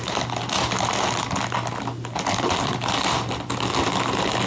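Plastic packaging crinkling and crackling in irregular bursts as a squishy toy is unwrapped from its bag.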